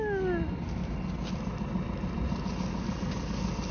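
A single short meow-like cry, like a cat's, right at the start: it rises sharply, then slides down in pitch over less than a second. Under it, a tractor engine keeps up a steady low hum.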